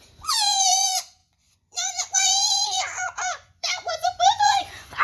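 A child's high-pitched, warbling squeals and shrieks, a long one about half a second in and a string of shorter ones after it: play-fight noises made while bashing stuffed toys together.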